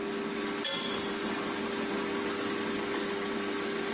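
Electric drill motor running steadily at a constant pitch, with one sharp metallic clink about half a second in.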